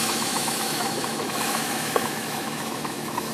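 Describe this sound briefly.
KRUPS Simply Brew drip coffee maker brewing, with faint ticks of dripping.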